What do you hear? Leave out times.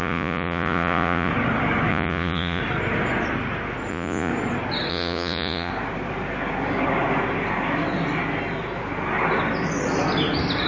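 Airbus H145 twin-turbine helicopter flying past on approach to land.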